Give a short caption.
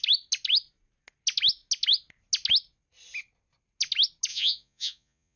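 Bar-winged prinia (ciblek) singing.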